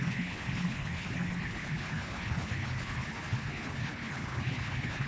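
Rhine Falls waterfall thundering into the plunge basin close by, a steady rushing of water with a strong low rumble.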